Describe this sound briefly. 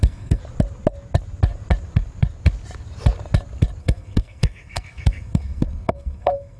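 Wooden pestle pounding garlic cloves in a terracotta clay mortar.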